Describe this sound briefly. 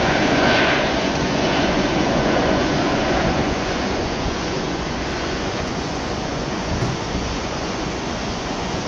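Four-engined Singapore Airlines Airbus A380 climbing away after takeoff.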